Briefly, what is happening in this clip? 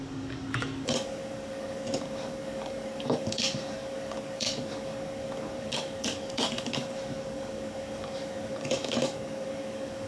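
Keystrokes on a computer keyboard with round typewriter-style keys, sharp clicks coming singly and in short irregular runs with pauses between, over a steady faint hum.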